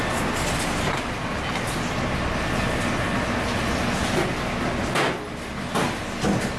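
Steady rushing background noise of a working commercial kitchen, with four short, sharp knocks in the second half as the bamboo basket and board are handled on the steel counter.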